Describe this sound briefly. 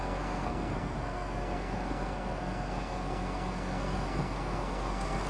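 International DT466 7.6 L turbo diesel running steadily with the PTO driving the hydraulic pump for the IMT 5020 crane, a steady whine over the engine's low rumble.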